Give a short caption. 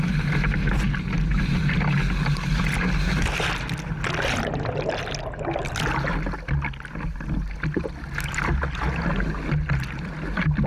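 Rushing water and splashing spray on a kiteboard-mounted action camera's microphone as the board cuts through waves, with wind buffeting the microphone.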